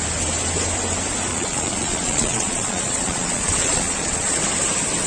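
Muddy floodwater rushing and churning in a steady rush.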